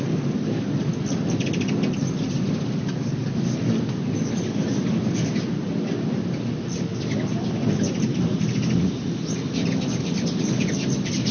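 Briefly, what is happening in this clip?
Hummingbirds at feeders giving short, very high, squeaky chip and chatter calls, scattered irregularly throughout, over a faint steady low background hum.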